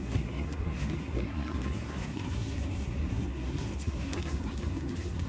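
Wind buffeting the microphone: a steady, fluttering low rumble with a few faint clicks.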